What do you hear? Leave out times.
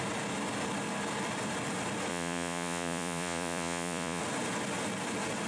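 Homemade venturi propane burner, a 1-inch steel pipe with a reducer fitting and a 0.8 mm welding-tip jet, running with a steady, loud rush of flame as it heats a steel rod red hot.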